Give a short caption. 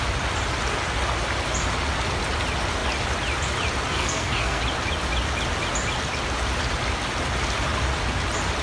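Steady rush of flowing creek water, even and unbroken throughout.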